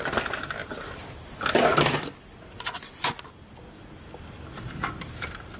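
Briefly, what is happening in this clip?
Nylon zip ties being fed through and pulled tight around a 3D-printed plastic gear on a plastic filament spool. Scattered sharp plastic clicks and rubbing.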